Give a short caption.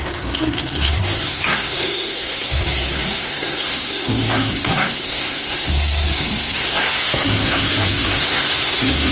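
Sausage, green onion, garlic and kimchi sizzling as they are stir-fried in a cast-iron skillet and stirred with a wooden spatula, with a few sharp ticks of the spatula against the pan.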